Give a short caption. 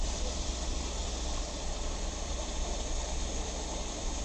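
Hunt School steel dip pen nib scratching across paper as lines are inked.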